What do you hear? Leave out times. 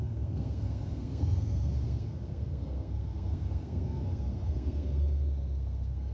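Cabin sound of a 2008 NABI 40-SFW transit bus under way: the Caterpillar C9 diesel's steady low rumble, with a fainter whine that rises and falls in pitch several times as the bus drives on.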